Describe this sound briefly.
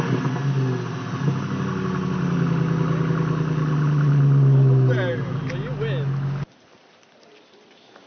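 Jeep Grand Cherokee engine idling.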